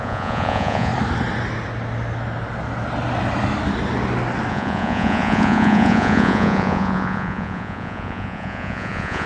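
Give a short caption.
Engine noise of passing traffic.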